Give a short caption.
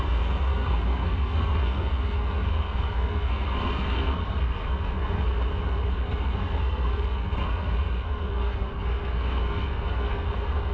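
Motorcycle under way: a steady engine drone mixed with heavy wind rumble on the on-board microphone.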